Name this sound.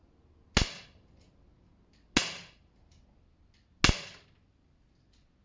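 air pistol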